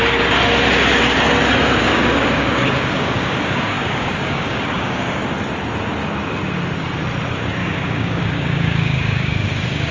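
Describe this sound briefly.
An airplane passing.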